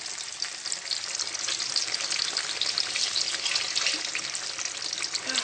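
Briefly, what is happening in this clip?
Slices of yam frying in hot oil in a pan: a steady, dense sizzling crackle of bubbling oil.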